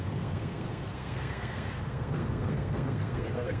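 Car driving slowly over a rough dirt track, heard from inside the cabin: a steady low engine and road rumble, with a few knocks from the bumpy surface in the second half.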